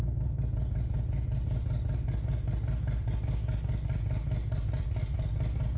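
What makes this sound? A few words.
motorcycle engine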